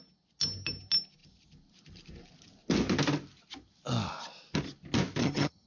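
Metal clinks and wooden knocks as a rusty hatchet head is knocked off its wooden handle with a claw hammer and the parts are handled on a metal-topped bench. There are two ringing taps in the first second, a loud knock about three seconds in, a brief scrape, and a quick run of four or five knocks near the end.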